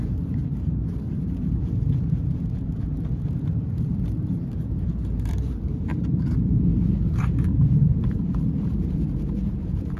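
Muffled low rumble and rustling of clothing and cloth brushing against the microphone, with a few light clicks in the middle.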